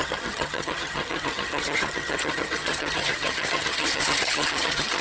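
Narrow-gauge steam locomotive NM25 approaching under load, its exhaust beating in a quick, even chuff several times a second and growing a little louder as it comes closer.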